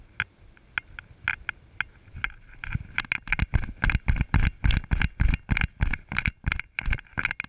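A horse's hooves striking a trail covered in dry leaves, with crunching and rattling at each step. Sparse at first, the footfalls turn into a quick, steady run of strikes with heavy thumps from about two and a half seconds in, as the horse picks up its pace.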